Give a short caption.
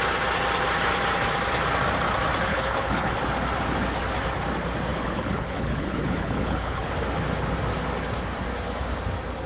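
Diesel garbage truck engine idling, loud and steady.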